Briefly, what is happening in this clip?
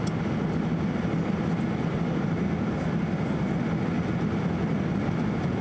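Steady in-flight cabin noise of a Boeing 777-300 airliner: the low drone of the engines and the airflow, heard from an economy seat.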